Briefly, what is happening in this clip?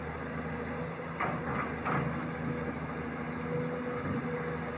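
Kobelco SK200 hydraulic excavator's diesel engine running steadily while it digs and loads sand.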